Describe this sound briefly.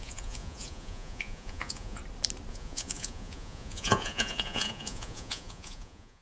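Metal cocktail shaker with ice shaken hard.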